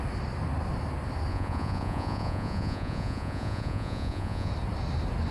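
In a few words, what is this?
insect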